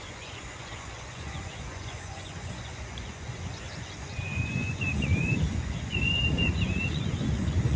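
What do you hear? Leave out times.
Outdoor field ambience: small birds giving faint chirps.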